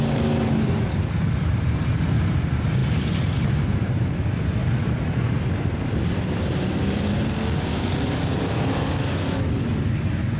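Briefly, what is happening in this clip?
Lifted mud trucks' engines revving up and down several times while driving and pulling in a mud pit.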